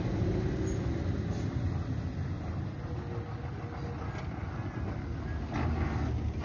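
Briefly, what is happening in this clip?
Diesel engines of heavily loaded Ashok Leyland and Tata lorries running under load as they take a hairpin bend.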